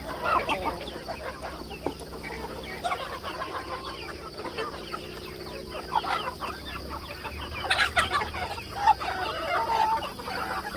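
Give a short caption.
A flock of backyard chickens clucking and calling.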